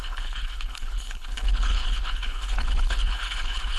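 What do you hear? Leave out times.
Wind buffeting on an action camera's microphone as a mountain bike descends a rocky dirt trail, with the bike rattling and the tyres crunching over gravel. The buffeting makes a heavy steady rumble, broken by scattered clicks and knocks.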